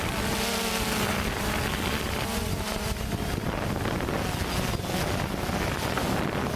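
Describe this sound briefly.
Multirotor drone's electric motors and propellers running, heard from a camera mounted on the drone, with wind rushing over the microphone.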